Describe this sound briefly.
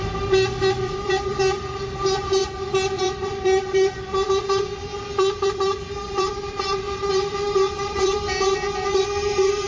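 Truck air horns sounding from a passing convoy of semi-tractor units: one horn held steadily throughout while others honk in many short blasts over it.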